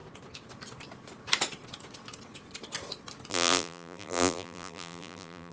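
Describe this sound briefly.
Eating sounds from a plate of mixed noodles eaten with chopsticks: irregular wet slurps, chewing smacks and small clicks.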